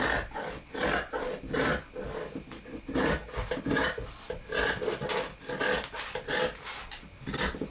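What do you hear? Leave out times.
Scissors cutting through several folded layers of Ankara print and satin fabric along a curved line.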